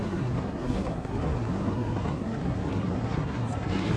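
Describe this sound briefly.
Wind rushing over the microphone of a camera mounted on a hang glider's wing in flight: a steady, loud rumble of airflow.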